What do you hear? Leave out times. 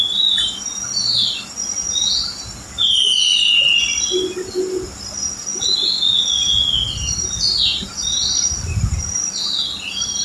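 Birds chirping, a steady run of short rising and falling calls.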